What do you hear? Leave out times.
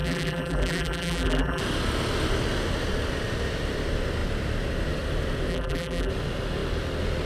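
A motorcycle running steadily in city traffic, heard from the rider's own bike, with a steady low hum of engine and road noise.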